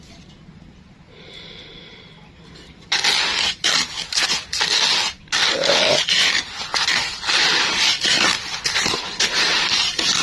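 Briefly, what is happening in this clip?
Wooden spatula stirring and scraping sand in a clay frying pot, used for sand-frying crackers.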